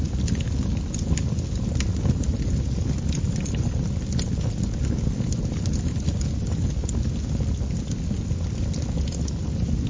Soundscapes > Nature
Burning Bag of Pinecones
A recording of a bag of pinecones burning atop a wood fire in a brick fireplace. Equipment: Pair Omnidirectional Clippy EM272 Microphones.
Wind, Field-Recording, fire, Atmosphere, Leaves, Park, Ambient, pinecones